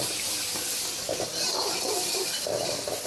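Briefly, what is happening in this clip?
Butter sizzling and frying in a large metal wok.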